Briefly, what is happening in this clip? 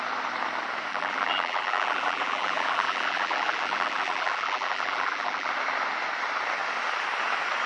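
Steady rain falling, an even hiss throughout.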